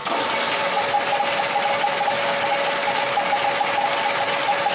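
Huron MU5 knee-type milling machine's power feed moving the table: a click shortly after the start as the drive engages, then a steady gear whine with a regular pulsing beat.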